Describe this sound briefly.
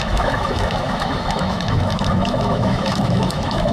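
Underwater sound from a dive camera: a steady bed of water noise scattered with small crackling clicks.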